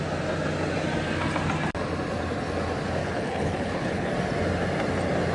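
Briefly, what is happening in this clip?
Heavy diesel engine of earthmoving machinery running steadily.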